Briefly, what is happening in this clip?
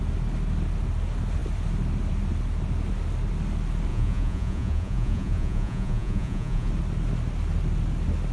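Boat engine running steadily with a low hum, under the rush of the churning wake behind the stern.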